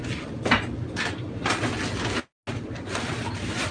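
A few faint knocks and clatters of things being handled around a kitchen, over a low background hiss. The sound drops out completely for a moment about two and a half seconds in.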